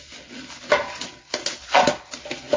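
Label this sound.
kitchen sink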